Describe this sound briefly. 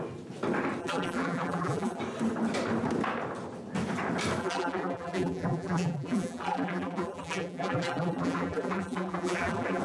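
Table football in play: the ball is struck and knocked about by the plastic figures, with rods clacking and sliding in an irregular run of sharp knocks.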